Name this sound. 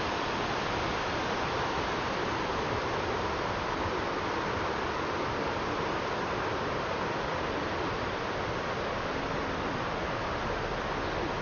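river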